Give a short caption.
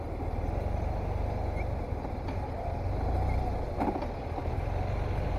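BMW R 1200 RT's boxer twin engine running as the motorcycle rolls slowly along a city street, heard from the rider's seat as a steady low rumble.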